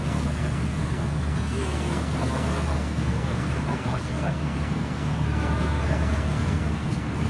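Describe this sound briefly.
Sightseeing boat's engine droning steadily, with wind rushing over the microphone and water washing past the hull. Faint passenger voices come and go.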